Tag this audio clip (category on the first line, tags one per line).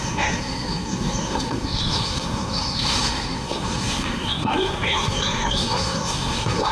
Soundscapes > Nature
data-to-sound
phenological-recording
artistic-intervention
Dendrophone
modified-soundscape
nature
field-recording
sound-installation
weather-data
soundscape
raspberry-pi
alice-holt-forest
natural-soundscape